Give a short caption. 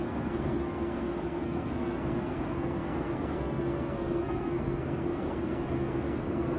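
Boeing 747-8 freighter's four GEnx turbofan engines running at taxi power as the jet taxis past: a steady rushing noise with a constant mid-pitched tone.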